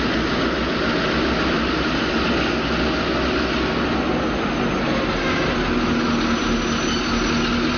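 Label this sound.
diesel locomotive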